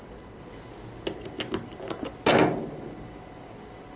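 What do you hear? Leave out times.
Small hand-held craft pieces being handled on a desk: scattered light clicks and taps.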